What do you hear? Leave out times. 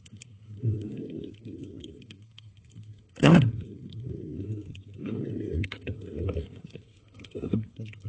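Muffled underwater sound: low rumbling surges of water moving as the spearfisher swims, broken by several sharp knocks.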